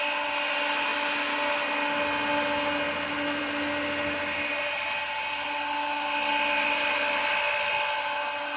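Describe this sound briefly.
Old engine-driven farm blower running steadily.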